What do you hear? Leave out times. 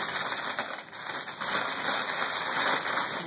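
Clear cellophane basket wrapping crinkling and rustling as a child's hands grip and pull at it, a continuous crackly rustle with a few sharper crackles.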